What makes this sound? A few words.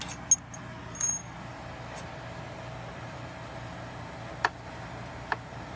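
cordless ratchet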